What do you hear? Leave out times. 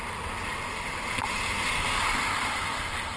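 Broken surf and foam rushing and gurgling around a kayak being paddled, with the noise swelling a few times as waves wash past.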